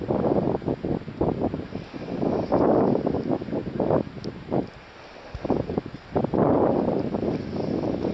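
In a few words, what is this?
wind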